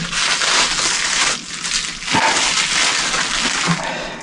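Bubble wrap crinkling and rustling as a brushless motor is pulled out of it and unwrapped, with a few sharper crackles.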